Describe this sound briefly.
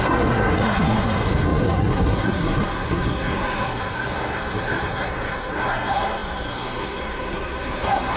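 Many car horns honking over road traffic, in repeated blasts of several pitches at once.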